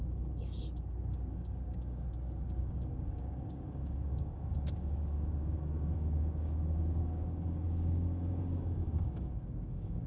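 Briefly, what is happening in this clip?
Inside a moving car's cabin.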